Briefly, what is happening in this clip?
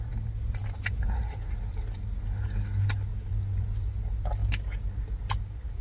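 A person chewing a mouthful of loaded nacho fries, with scattered light clicks from a plastic fork against a plastic bowl, over a low steady hum.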